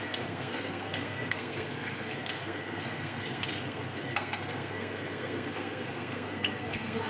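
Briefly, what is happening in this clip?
A steel ladle stirring frying onion in an iron kadhai, scraping the pan and clinking irregularly against its side, over a steady hiss.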